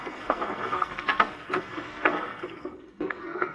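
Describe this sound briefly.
Chopped onions frying in hot oil in a steel pot, sizzling, while a slotted spoon stirs them and scrapes and knocks against the pot several times.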